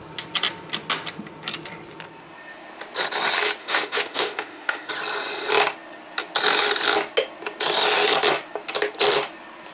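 Cordless drill-driver spinning bolts in, running in short spurts of a second or less, a few times, to fasten an engine-alignment mounting plate to a jet ski's pump mount. Light metal clinks of the bolts and plate come before the drill starts.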